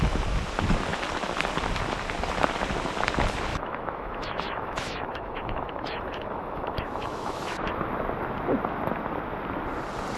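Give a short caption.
Heavy rain falling steadily.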